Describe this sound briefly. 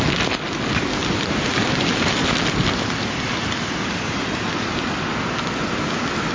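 Storm wind and rain buffeting the microphone.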